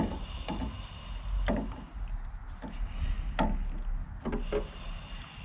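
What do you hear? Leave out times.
Gloved hands handling thin wires at a pickup's tail-light housing.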